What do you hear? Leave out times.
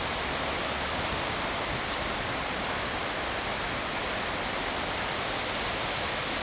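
Steady, even hiss without any pitch.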